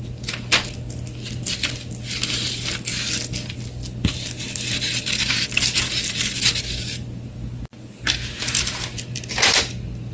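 Metal spoon scraping and spreading a raw ground-meat mixture over flatbread on parchment paper: a soft, rustling scrape with scattered small clicks, busiest in the middle, and a louder brief rustle about nine and a half seconds in.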